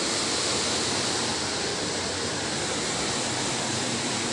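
Automatic carpet-washing machine running: water pouring from its spray pipe onto the rotating disc brushes as a wet rug passes under them, a steady, loud rush of water and scrubbing over a low hum.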